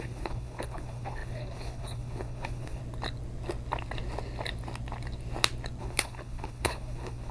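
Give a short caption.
Close-miked crunching and chewing of pieces of Mexican clay pot: repeated sharp crisp crunches as the hard pieces are bitten and ground between the teeth, over a steady low hum.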